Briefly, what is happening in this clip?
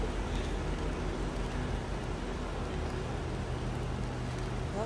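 Railway station platform ambience: a steady low rumble and hum, with scattered distant voices.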